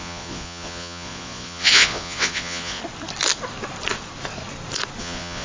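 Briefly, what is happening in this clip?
A person biting into and chewing crunchy food.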